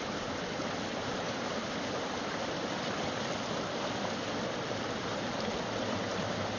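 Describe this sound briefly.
Fast, shallow mountain river rushing over stones.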